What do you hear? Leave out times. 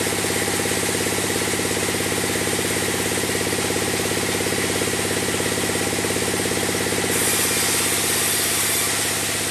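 Large sawmill band saw running with a steady mechanical drone.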